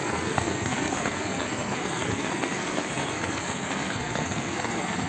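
Steady, even noise of heavy rain falling and muddy flash-flood water rushing down a street.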